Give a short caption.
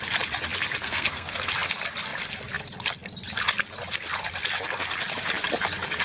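Frothy, muddy water in a plastic washtub sloshing and churning steadily as a hand stirs and scrubs plastic toy figures in it, with small splashes.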